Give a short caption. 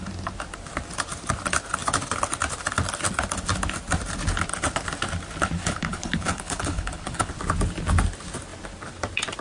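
A cat clawing a corrugated cardboard scratcher.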